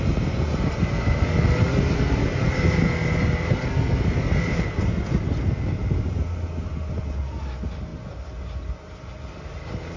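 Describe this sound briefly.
Side-by-side UTV engine running under changing throttle on a rough trail, its pitch rising and falling again and again, over a low rumble and rattle from the machine, with a couple of sharp knocks.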